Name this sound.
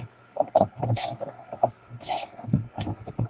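ratchet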